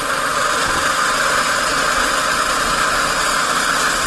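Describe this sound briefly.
Go-kart engine running steadily at racing speed, heard from the kart itself, its pitch rising and falling gently with the throttle through the corners.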